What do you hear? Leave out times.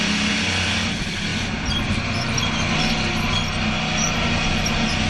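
Short-track race car's engine running hard at racing speed, heard from inside the cockpit over wind and road noise, its pitch shifting a little as the car goes around the oval.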